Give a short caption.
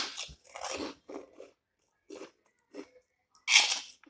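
A person chewing and crunching a mouthful of food, in irregular bursts of crackly sound.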